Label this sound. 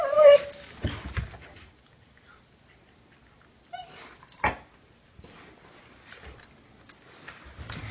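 dog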